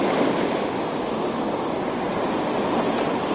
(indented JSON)
{
  "title": "Kijkduin, Nederlands - The sea",
  "date": "2019-03-30 10:10:00",
  "description": "Kijkduin, the sea at Zuiderstrand",
  "latitude": "52.07",
  "longitude": "4.22",
  "timezone": "Europe/Amsterdam"
}